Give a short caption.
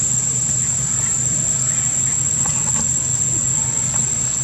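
Outdoor ambience: a steady low rumble with a continuous thin, high insect drone over it, and a few faint clicks.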